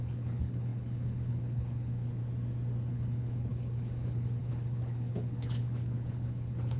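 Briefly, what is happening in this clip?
A steady low hum, with a few faint clicks as dough is handled in a steel mixing bowl.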